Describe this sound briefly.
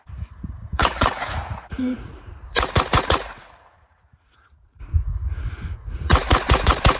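Taurus TX22 Compact .22 LR semi-automatic pistol fired unsuppressed in five quick strings.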